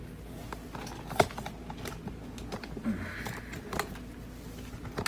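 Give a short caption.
Irregular light clicks and taps of small parts and tools being handled on a workbench.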